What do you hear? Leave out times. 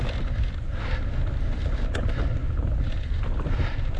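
Wind rumbling on the microphone of a mountain-bike rider's camera while riding, with scattered rattles and knocks from the bike on rough trail.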